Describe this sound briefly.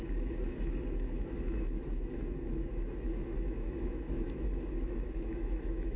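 Steady wind and road noise on the microphone of a handlebar-mounted camera on a road bike riding in a pack, heaviest as a deep rumble.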